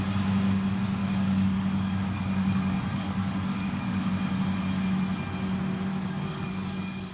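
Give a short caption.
Krone BiG M 420 self-propelled mower running steadily at working speed while mowing, a loud, even engine hum.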